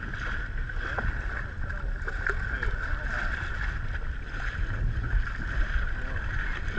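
Motorboat under way: its engine runs steadily, with water rushing past the hull.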